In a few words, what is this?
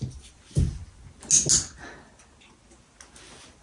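clicker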